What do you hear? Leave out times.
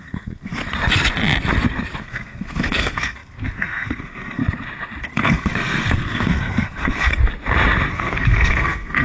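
Rustling and irregular knocks and clicks from a handheld or body-worn action camera rubbing against clothing as its wearer moves about, with no steady tone.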